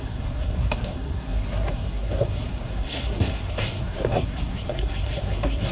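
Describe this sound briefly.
Aviation snips cutting thin aluminum sheet by hand: irregular metallic snips and crunches of the blades closing, with small chirpy squeaks.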